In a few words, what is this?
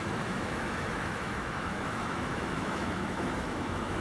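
freight train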